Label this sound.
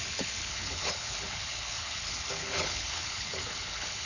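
frying food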